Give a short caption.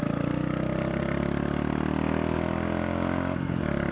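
Royal Enfield Meteor 350's single-cylinder engine and exhaust pulling under acceleration.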